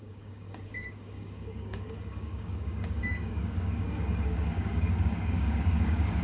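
Induction cooktop heating a stainless steel pot of water: a low electrical hum that grows steadily louder, with two short control-panel beeps about one and three seconds in as the power is set. The hum cuts off suddenly near the end.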